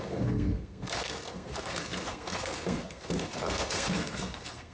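Plastic shopping bag rustling and crinkling as groceries are lifted out of it, with a few light knocks of items being handled on the table.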